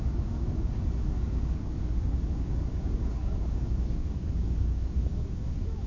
Hermann-Dorner-Allee, Berlin, Germany - New tram line at the Landschaftspark
Sitting in the meadow with microphone facing north-east with tram line on the right and park on the left.
Recorder: Tascam DR-05
28 November 2021, 14:09